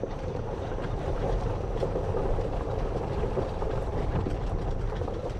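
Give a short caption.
Golf cart driving along a paved road, its running noise mixed with a heavy low wind rumble on the microphone.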